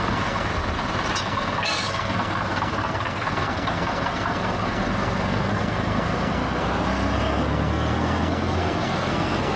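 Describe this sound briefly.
A slow-moving line of narrow-gauge locomotives, a small diesel coupled to steam engines, rolling past with the diesel running and a steady hiss throughout.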